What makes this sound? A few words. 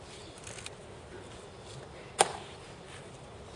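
heel click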